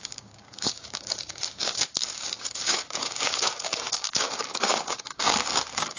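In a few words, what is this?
card pack wrapper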